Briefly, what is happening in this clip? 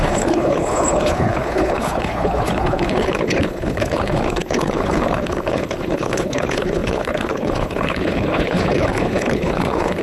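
Steady noisy rush of a mountain bike descending a dirt trail: wind on the microphone mixed with knobby tyres rolling over dirt and gravel and the bike rattling.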